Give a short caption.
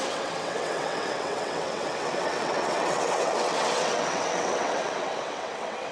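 Tobu 50050-series electric commuter train running past at close range. Its wheels rumble on the rails.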